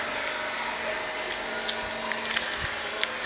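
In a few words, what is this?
power tool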